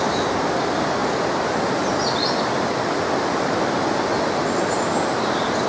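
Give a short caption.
Steady rush of flowing river water, with small birds chirping faintly now and then.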